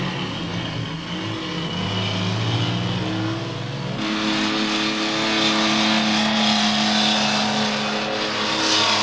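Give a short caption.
Heavy truck engine running steadily, its pitch shifting a few times as the engine speed changes.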